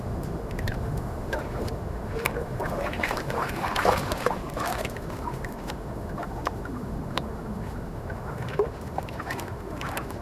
Quartier des Bruyères, Ottignies-Louvain-la-Neuve, Belgique - Wavelets
Wavelets on the Louvain-La-Neuve lake. Just near, people tan because it's a very hot day.
Ottignies-Louvain-la-Neuve, Belgium